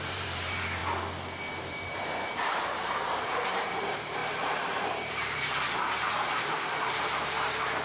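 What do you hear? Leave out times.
Handheld electric blower running, its air noise swelling and dipping as the nozzle is swept over the dusty metal slats of a baggage carousel, with a low steady hum underneath.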